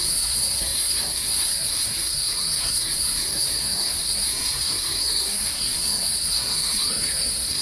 青蛙ㄚ 婆的家, 桃米里, Puli Township - Bird calls
In the morning, Bird calls, Cicadas cry